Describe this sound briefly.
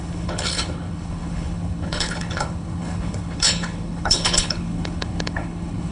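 Ratcheting wrench tightening hex bolts on a steel snowplow push frame: scattered metallic clicks at an uneven pace, with a few sharper knocks of metal on metal, over a steady low hum.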